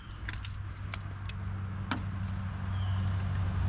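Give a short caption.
Scattered light metallic clicks and taps.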